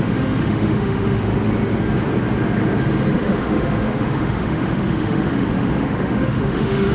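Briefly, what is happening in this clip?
R179 subway train standing at an underground platform, giving a steady low rumble and hum.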